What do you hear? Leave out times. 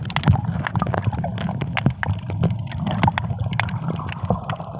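Underwater sound picked up by a camera held below the surface.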